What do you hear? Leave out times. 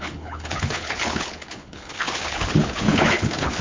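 Guinea pigs moving about on newspaper and hay bedding, with a loud crinkling rustle, and short low coo-like calls now and then.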